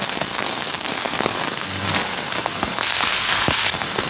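Steady rain: a dense even hiss with many small sharp drop clicks, briefly heavier about three seconds in.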